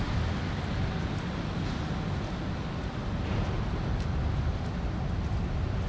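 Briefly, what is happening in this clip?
Road traffic of cars and trucks driving on wet, slushy streets, with a steady heavy rumble.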